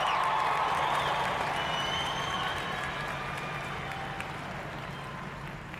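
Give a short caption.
Audience applause with some cheering from a sparse arena crowd.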